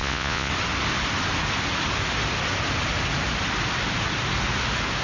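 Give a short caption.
Bhajiya fritters sizzling as they deep-fry in hot oil: a loud, steady hiss.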